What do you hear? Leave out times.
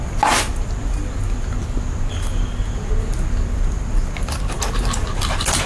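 Meat cleaver chopping through a catfish and into a cutting board. There are a few sharp knocks.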